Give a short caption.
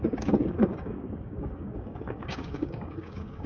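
Bicycle riding over a rough concrete path.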